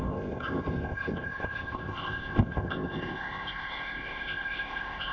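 Light-rail train pulling away from a station. Its electric drive whines, and from about halfway the whine rises steadily in pitch as the train gathers speed. A repeated ringing tone sounds on and off over the rolling noise.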